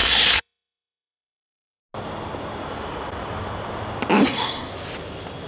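The sound is muted to dead silence, broken once by a short, loud burst of noise dropped in as an edited effect. Then the outdoor background returns with a faint steady high-pitched hum, and a brief loud noise comes about four seconds in.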